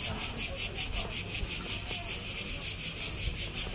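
Cicadas singing in a steady high-pitched buzzing chorus that pulses evenly about seven times a second.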